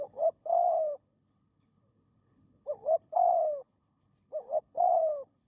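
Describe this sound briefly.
Spotted dove cooing.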